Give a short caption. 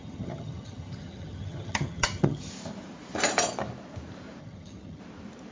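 Handling clatter of plastic ice cream tubs on a wooden table and a metal spoon clinking and scraping against them, in several short bursts.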